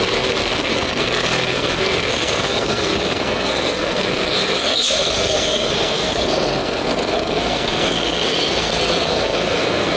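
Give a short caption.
Rental go-kart engine running hard, its pitch rising and falling through the corners.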